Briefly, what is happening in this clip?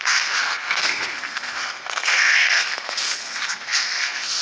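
Phone microphone handling noise: rustling and rubbing with a few sharp clicks as the phone is turned in the hand.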